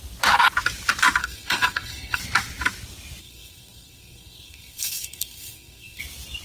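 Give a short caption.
Small steel knife parts clinking and knocking as they are handled.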